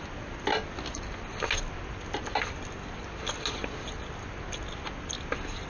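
A fork clicking and scraping against a foil pizza tray: four sharp clicks about a second apart, then a few fainter ones.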